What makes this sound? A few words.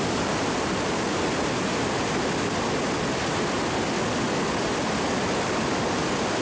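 floodwater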